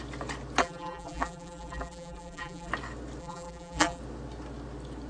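A few light clicks and taps of cutlery against a dish, scattered and irregular, the sharpest about half a second in and about three and a half seconds in, over a steady low hum.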